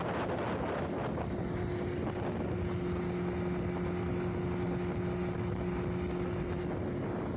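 Yamaha four-stroke outboard motor running at speed, a steady engine drone that is strongest through the middle. Wind buffets the microphone and the wake rushes behind the boat.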